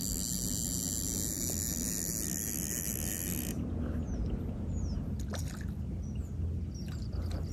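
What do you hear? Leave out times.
Low, steady wind rumble on the microphone at the water's edge.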